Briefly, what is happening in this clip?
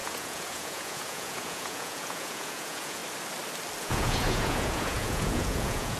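Steady rain falling.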